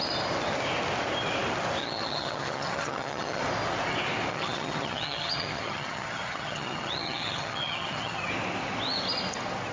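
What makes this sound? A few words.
songbird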